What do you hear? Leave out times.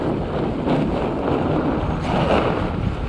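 Fat bike riding along a packed-snow trail: a steady noise of the tyres rolling over snow and the bike rattling, mixed with wind buffeting the microphone.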